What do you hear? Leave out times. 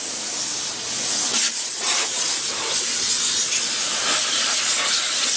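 Jet from a SunJoe SPX6000C cordless pressure washer spraying against a truck's plastic fender flare and steel rock rail: a steady hiss of water, with a few brief louder splashes as the jet moves across the surfaces.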